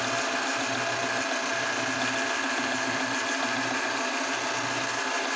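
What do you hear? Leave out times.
A meat grinder running with a steady mechanical whir and several steady tones over a continuous hiss, unbroken and even throughout.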